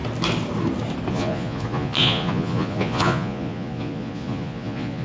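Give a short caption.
Handling noise from a circuit board being moved and worked on a workbench during soldering: scattered taps, clicks and scrapes.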